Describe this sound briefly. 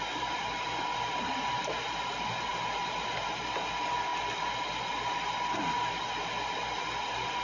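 A steady whir with a constant high whine runs throughout, under scattered sharp clicks and taps as crimped wire connectors are handled and fitted onto a car amplifier's screw terminals.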